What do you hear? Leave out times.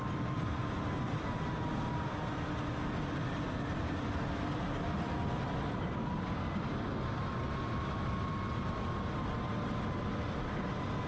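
John Deere 6155R tractor's six-cylinder diesel running steadily under load while it pushes snow with a front-mounted plow. A high whine rides over the engine noise, drifting slowly up and down in pitch.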